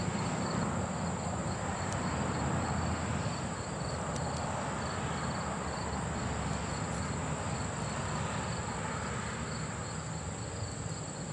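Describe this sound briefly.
Insects chirping steadily.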